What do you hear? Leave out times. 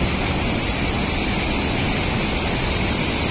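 Waterfall in spate, a heavy flow of water crashing over rocks with a steady, loud rush.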